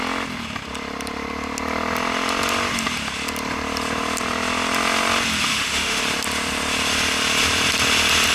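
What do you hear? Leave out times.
Suzuki DRZ400S's single-cylinder four-stroke engine, breathing through an aftermarket end can, accelerating hard.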